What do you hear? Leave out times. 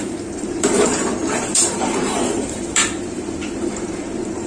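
Metal spoon clinking against a large aluminium pot while rice, meat and potatoes are stirred: about five sharp, irregularly spaced clinks with softer scraping between, over a faint steady background.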